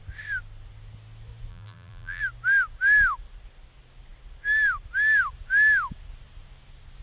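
A person whistling to call a dog: short whistled notes, each rising a little and then dropping in pitch. There is one note, then a quick run of three, then three more.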